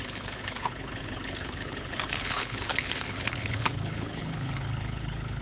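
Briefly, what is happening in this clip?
A car's engine idling while its tyre rolls over and crushes objects one after another: styrofoam blocks, plastic cups of drink and a plastic bottle. Scattered cracks and crunches.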